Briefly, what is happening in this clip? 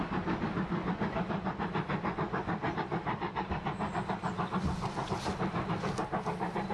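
BR Standard Class 2MT 2-6-0 steam locomotive 78022 pulling a train of coaches under steam, its exhaust beating in a fast, even rhythm throughout.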